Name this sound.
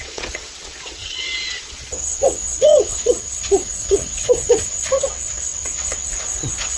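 insect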